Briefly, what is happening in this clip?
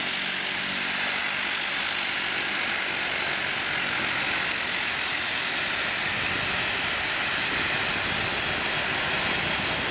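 Cessna 208B Grand Caravan's PT6A turboprop at climb power just after takeoff: a steady high whine over propeller drone, running without a break.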